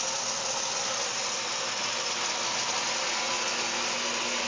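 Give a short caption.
1968 Kenmore 900 series top-loading washer running with a steady mechanical hum under an even hiss.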